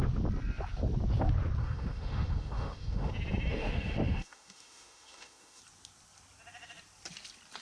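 Loud, gusty wind rumble on the microphone of a selfie-stick camera, which cuts off abruptly about four and a half seconds in, leaving quiet outdoor background.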